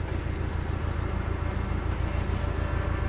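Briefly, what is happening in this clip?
Diesel locomotive hauling a train of coaches towards the listener, its engine getting steadily louder as it approaches.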